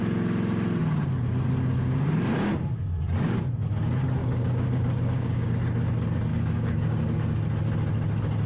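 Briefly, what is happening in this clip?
The Warbird's 1,700 hp supercharged burnout-car engine running loud while driving, heard from inside the cab.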